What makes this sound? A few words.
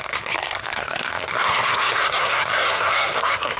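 nails on cardboard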